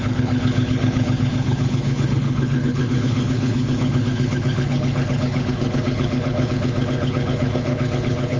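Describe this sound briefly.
Box-body Chevrolet Caprice Classic engine idling steadily with a fast, even pulse. It carries a ticking that the owner suspects is a lifter, since the tick was still there after the exhaust bolts were tightened.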